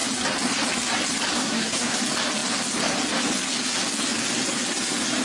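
Popcorn kernels popping in the open stainless kettle of a manual gas-fired popcorn machine: a dense, continuous crackle of many quick pops as the corn is stirred with a long paddle, at the height of the popping.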